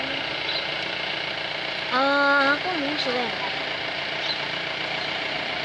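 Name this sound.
voice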